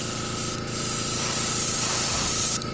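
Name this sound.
airbrush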